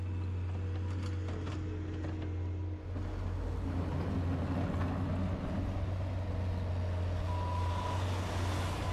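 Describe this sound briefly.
Diesel semi trucks passing close by on the road.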